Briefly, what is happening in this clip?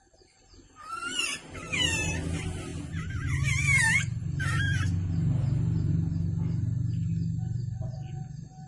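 Birds calling.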